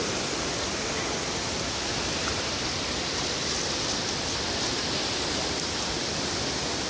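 Water rushing steadily over a low river weir, a constant even roar with no let-up.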